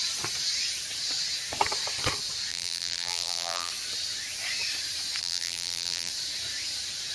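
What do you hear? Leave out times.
Steady high-pitched hiss with a faint regular pulsing, through which a few short chirps come and go.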